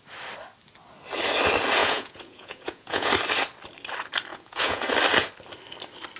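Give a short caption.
Close-miked eating.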